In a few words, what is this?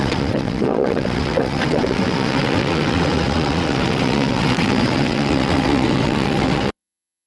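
pickup truck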